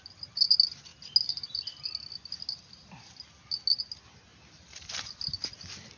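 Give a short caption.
Insects calling.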